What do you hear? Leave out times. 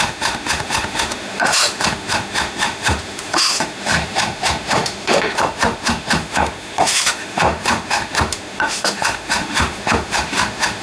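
A Misono UX10 chef's knife mincing flat-leaf parsley on a wooden cutting board: a run of regular knocks as the blade strikes the board.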